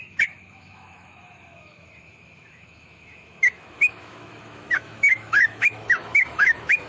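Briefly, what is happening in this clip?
Yellow-vented bulbul singing its 'ropelan'.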